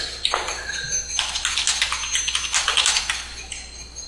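Computer keyboard being typed on: a quick, irregular run of key clicks, fairly faint.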